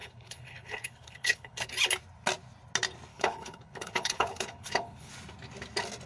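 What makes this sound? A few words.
shock absorber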